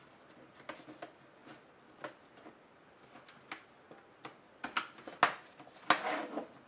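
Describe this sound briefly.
Hands handling a laptop LCD panel and its metal frame on a work table: irregular clicks, knocks and light rattles of metal and small parts, with short scraping rustles as the panel is shifted and turned.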